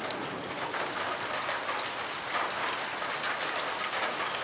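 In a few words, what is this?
rain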